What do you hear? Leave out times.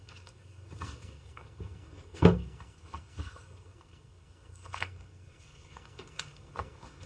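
Parts of a rotary hammer drill's tool holder handled and fitted together by hand: faint scattered clicks and rustles of metal and rubber parts.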